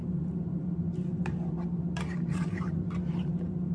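A flat metal utensil stirring and scraping raw meat chunks and spices in a metal pan, a few short scrapes and squishes, over a steady low hum.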